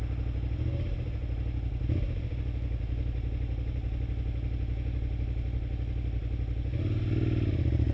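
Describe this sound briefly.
A 2005 Suzuki SV650's V-twin engine runs steadily at low revs.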